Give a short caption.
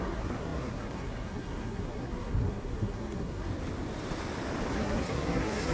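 Sea surf washing against a rocky shore in slow swells, with wind buffeting the microphone.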